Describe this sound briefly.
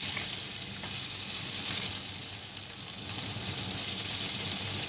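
Small pepper-coated fish sizzling in hot oil in a frying pan as they are added one by one; the sizzle dips briefly.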